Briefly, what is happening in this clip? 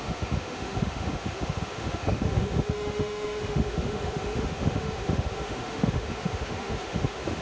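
Cockpit noise of a KC-135 tanker's four jet engines together with the cockpit air conditioning: a low rumble with two steady whining tones.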